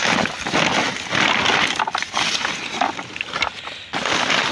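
Carrots poured from a woven plastic sack into a plastic crate: the sack rustles and the carrots tumble and knock together in irregular bursts, briefly quieter just before the fourth second.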